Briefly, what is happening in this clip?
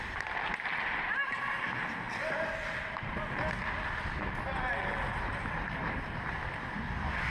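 Ice hockey play heard from a skater's body-worn camera: continuous scraping of skate blades on the ice with low rumble of movement on the microphone, scattered stick and puck clacks, and players' voices in the rink.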